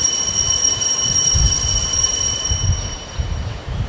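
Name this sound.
bell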